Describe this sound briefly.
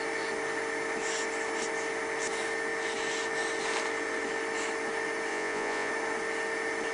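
Steady electrical hum and hiss of room tone, made of several constant tones.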